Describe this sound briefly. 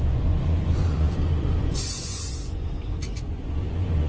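Semi truck's diesel engine running steadily, heard from inside the cab.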